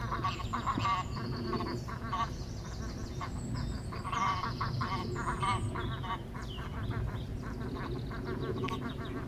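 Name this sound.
goose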